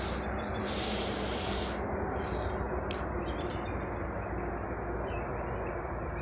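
Wind blowing on the phone's microphone: a steady rumbling noise, heaviest in the low end, with a brief hiss in the first couple of seconds.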